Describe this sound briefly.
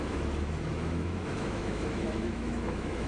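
Cummins ISL straight-six diesel of a 2004 Gillig Phantom transit bus running with a steady low drone.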